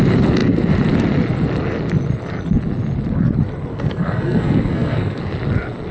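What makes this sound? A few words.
wind noise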